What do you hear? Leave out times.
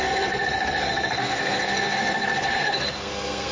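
Warco WM180 mini lathe running with a steady whine while it turns the outer diameter of a cast steam-engine flywheel with continuous, no longer interrupted finishing cuts.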